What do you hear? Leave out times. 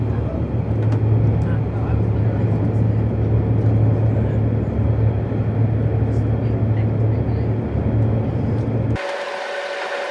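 Passenger train carriage interior while the train is running: a loud steady rumble with a deep hum.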